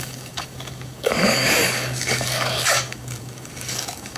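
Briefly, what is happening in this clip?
Cloth hockey tape being pulled off the roll and wound tightly around a stick's knob: intermittent ripping rasps of tape peeling from the roll, with a few sharp knocks scattered through.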